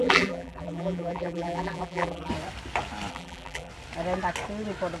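A metal spoon stirs shallots and green chillies frying in oil in a metal wok, with a steady sizzle and sharp scrapes and knocks of the spoon on the pan now and then. A person's wordless voice sounds in long wavering tones underneath.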